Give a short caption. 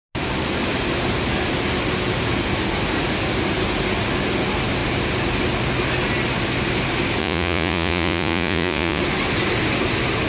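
Diesel engine running steadily, a continuous loud drone with a low hum. It is most likely the diesel generator sets of a train's brake and generator car.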